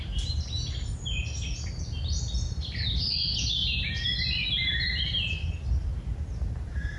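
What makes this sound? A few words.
roe deer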